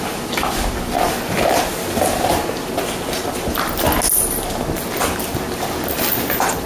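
An Airedale terrier eats crumbs off a foam floor mat. Faint, irregular chewing and crunching sounds come in short separate bursts, and the loudest comes about three and a half seconds in.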